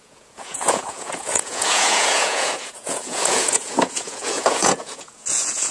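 Plastic and cardboard packaging rustling and crinkling as a cordless drill is pulled from its box, with scattered clicks and a few sharp knocks. It starts about half a second in, and the loudest knock comes about four and a half seconds in.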